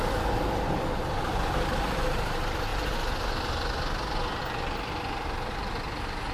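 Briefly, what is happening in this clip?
Ride noise aboard a Honda SH150i scooter in city traffic.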